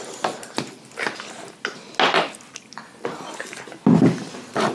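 A plastic sippy cup knocking and clattering against a plastic high-chair tray in a few sharp knocks, with the loudest, heaviest thump about four seconds in.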